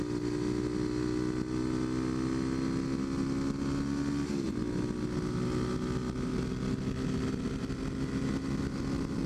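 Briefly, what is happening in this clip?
Kawasaki KLX250SF's single-cylinder four-stroke engine breathing through a Muzzy aftermarket exhaust, running hard at road speed.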